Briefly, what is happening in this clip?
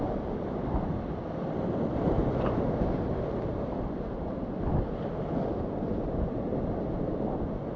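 Glacier-fed alpine river at flood stage rushing over rapids around a whitewater kayak, a continuous dense roar of churning water, with wind buffeting the microphone.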